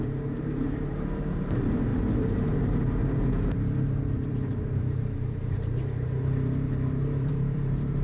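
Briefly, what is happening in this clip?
Polaris RZR side-by-side's engine running as it drives a rough dirt trail, heard from on board, its note shifting up and down with the throttle. Scattered clicks and knocks from the rough ground come through over the engine.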